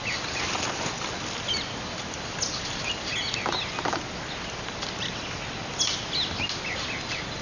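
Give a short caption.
Open-country ambience with a faint steady hiss and small birds calling now and then.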